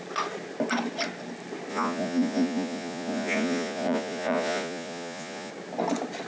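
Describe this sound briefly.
A run of sharp clicks and taps of small hard objects being handled.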